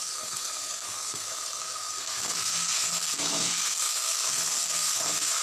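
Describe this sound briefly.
Chopped tomatoes and green chillies sizzling in hot oil with fried onions in a pot, stirred with a wooden spatula that scrapes the pan in regular strokes.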